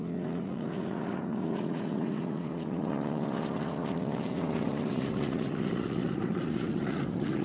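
Nine-cylinder Pratt & Whitney R-1340 Wasp radial engine of a North American T-6 Texan (Harvard) trainer flying past, a steady propeller drone whose pitch drops as the aircraft goes by, starting about two and a half seconds in and growing louder.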